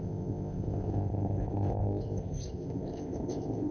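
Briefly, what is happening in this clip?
Steady low outdoor rumble with faint bird chirps, and a few sharp clicks.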